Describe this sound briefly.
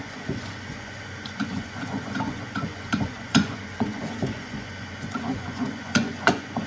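Wooden spoon stirring melting cheddar cheese in a stainless steel saucepan, with irregular taps and scrapes of the spoon against the pan over a soft sizzle from the hot mixture.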